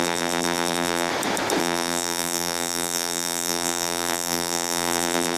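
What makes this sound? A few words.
fishing reel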